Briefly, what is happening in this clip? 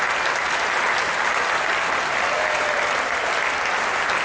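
Crowd applauding and cheering.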